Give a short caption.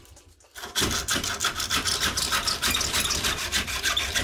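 Husky hand saw cutting through an old, partly rotten wooden axe handle clamped in a vise: a steady run of quick rasping back-and-forth strokes.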